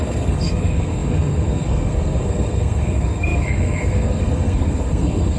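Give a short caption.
Outdoor ambience with a steady low rumble and a few faint, short bird chirps.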